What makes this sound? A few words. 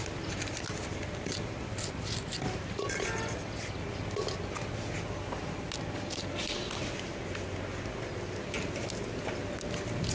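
bean picking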